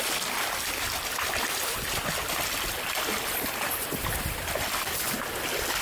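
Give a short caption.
Steady rush of a small creek's flowing water mixed with wind on the microphone, with a few scattered faint clicks and knocks.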